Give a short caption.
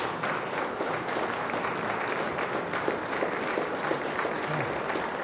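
A roomful of people applauding steadily, the clapping holding at an even level throughout.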